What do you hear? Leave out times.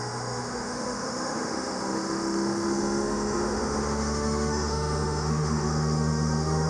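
Small tiller outboard motor running a small aluminium boat along under way.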